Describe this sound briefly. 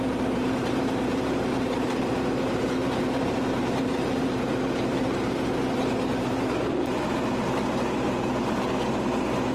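MTZ-952 tractor's diesel engine running steadily under load while pulling a potato planter.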